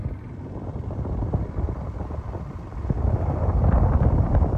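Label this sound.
wind noise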